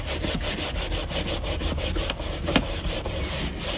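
A stiff hand brush scrubbing wet textured cedar weatherboard in quick, even strokes, several a second, with one louder stroke about two-thirds of the way through. This is the flushing stage, working softened stripper and tinted-acrylic residue loose with paraffin-spirit flusher.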